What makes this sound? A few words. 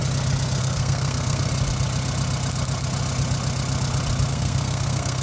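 tractor engine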